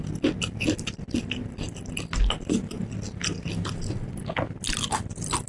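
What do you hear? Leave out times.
Close-miked biting and chewing of crispy breaded fried chicken, the crust crackling in quick crunches.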